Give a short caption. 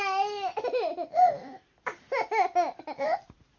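A baby laughing and babbling in short, high-pitched bursts with brief pauses between them.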